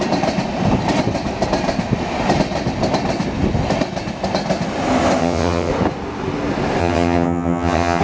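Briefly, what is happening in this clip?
Passenger train's LHB coaches rolling past at speed, with a rapid clatter of wheels over the rail joints.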